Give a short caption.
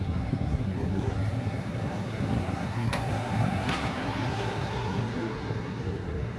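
The Ghan's stainless-steel passenger carriages rolling past as the train departs.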